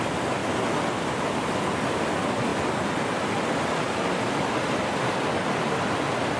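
Whitewater rapids rushing steadily as the river pours over rock ledges.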